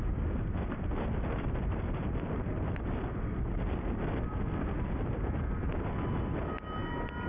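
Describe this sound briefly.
Loud, steady low rumbling noise with wind on the microphone.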